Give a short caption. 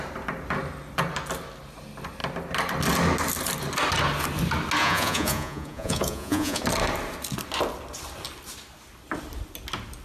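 A bunch of keys jangling and rattling as a key is worked in a front-door lock, with the clicks of the lock and door handle.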